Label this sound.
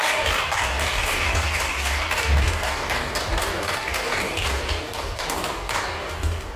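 crowd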